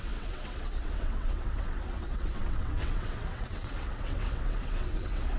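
Insect chirping: five short, pulsed, high-pitched chirps at an even pace, about one every second and a half, over a steady low rumble.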